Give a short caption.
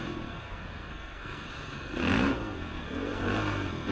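Off-road racing motorcycle engine revving up and down repeatedly as the rider works the throttle along a rough woods trail, with knocks and rattles from the bike bouncing over the ground.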